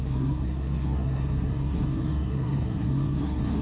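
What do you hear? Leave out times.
Small loaded diesel tipper truck's engine pulling hard in low gear as it climbs a dirt ramp out of a pit.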